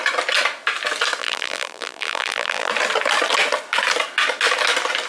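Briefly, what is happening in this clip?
Metal wire whisk stirring a dry flour and cornstarch mix in a bowl.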